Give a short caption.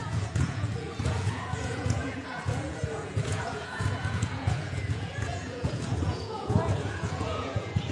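Basketballs bouncing on a hardwood gym floor, many dribbles in quick succession, with people talking throughout.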